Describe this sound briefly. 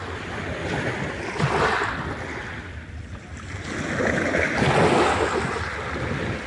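Small Black Sea waves breaking and washing over a pebble shore.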